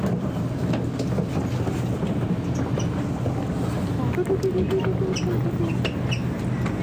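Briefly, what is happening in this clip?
Steady low hum and rumble inside a Sydney double-deck train carriage, with scattered light clicks and knocks from the phone being handled.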